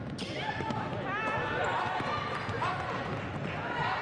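Basketball game on a hardwood court: sneakers squeak in short rising and falling chirps from about a second in, with the ball bouncing and a sharp strike about half a second in.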